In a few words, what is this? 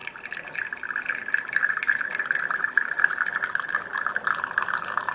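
espresso pouring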